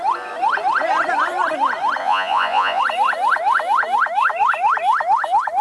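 Police vehicle siren on a fast yelp: each wail rises sharply and drops back, about four times a second, then cuts off just before the end.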